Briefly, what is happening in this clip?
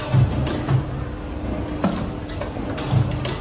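Hydraulic die-cutting and stamping press running: a steady hum from its hydraulic pump.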